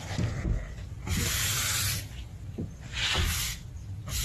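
Cloth rag wiping stain across a solid pine tabletop: three rubbing strokes, each under a second, with a couple of faint taps about half a second in.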